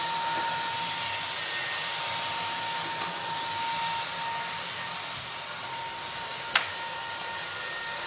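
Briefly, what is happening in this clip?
Beko cordless stick vacuum cleaner running steadily with a high whine over a tile floor, with a couple of sharp knocks along the way.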